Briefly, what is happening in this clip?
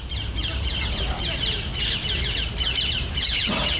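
Birds chirping.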